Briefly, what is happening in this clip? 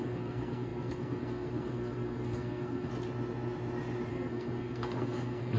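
A steady electric hum, even in level throughout.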